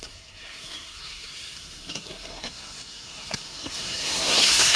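Traxxas TRX-4 RC truck driving over dirt and pine needles: its motor and tyres are faint at first, then swell over the last second or so as it nears, with scattered light clicks throughout.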